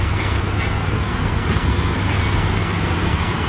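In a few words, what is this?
dump truck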